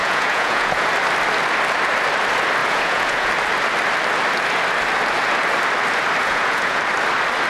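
A large audience applauding steadily in a big hall, dense even clapping that holds at one level.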